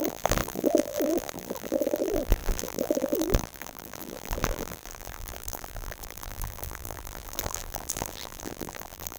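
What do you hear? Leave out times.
Domestic pigeons cooing close by.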